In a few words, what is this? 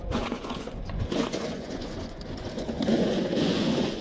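ice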